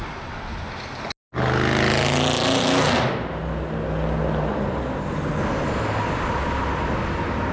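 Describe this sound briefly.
City street traffic noise.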